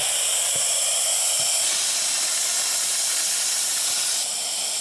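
Steam hissing hard from an opened try cock on a fire-tube steam boiler at about 75 psi, the way the water level is checked. The hiss changes texture about two seconds in and eases slightly near the end.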